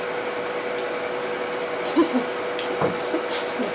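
Steady whooshing fan noise of a refrigerated cold room's air-handling unit, with a constant hum under it. A short voice sound about two seconds in and a light knock about a second later.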